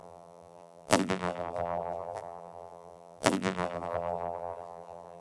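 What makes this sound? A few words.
rifle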